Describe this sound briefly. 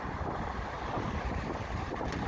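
Wind rushing and buffeting over the microphone of a moving electric motorcycle, with road noise beneath, steady throughout.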